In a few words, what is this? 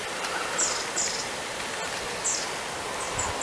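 blowing on tinder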